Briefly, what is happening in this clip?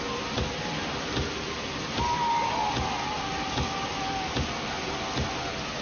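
Ambient background track.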